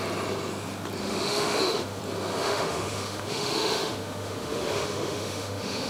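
Cooked pasta shells being shaken and scraped out of a stainless steel pan into a baking tray, in rhythmic swishing scrapes about once a second, over a steady low hum.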